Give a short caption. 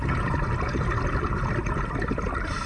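Scuba diver breathing through a regulator underwater.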